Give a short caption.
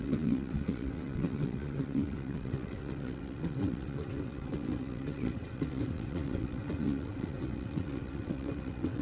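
Moving passenger train running steadily.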